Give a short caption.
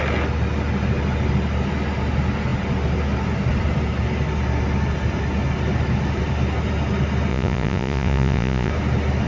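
Car engine and tyre noise heard from inside the cabin while driving on wet asphalt: a steady low drone under a hiss.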